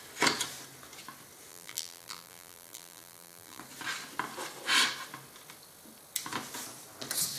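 Sparse light clicks and taps of small plastic kit parts and hobby tools being handled on a work surface, with a sharper click about half a second in and a few more near the end.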